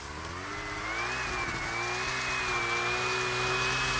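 A vehicle engine revving hard under load as it climbs a steep snowy bank. Its pitch rises over the first couple of seconds and then holds high while it grows louder.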